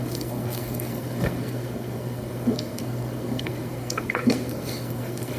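Hand rubbing olive oil into raw red snapper fillets on a cutting board, heard only faintly: a few soft clicks spread over a few seconds, over a steady low hum.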